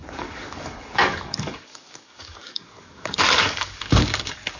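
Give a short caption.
Scattered crunching and cracking of debris underfoot.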